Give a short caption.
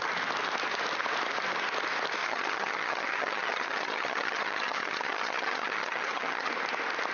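Audience applause, starting abruptly and holding steady.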